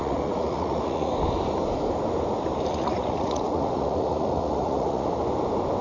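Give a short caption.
Steady rush of river water pouring over a weir.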